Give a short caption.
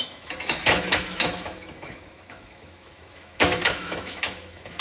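Metal knocks and rattles from a steel hoof-trimming chute being worked.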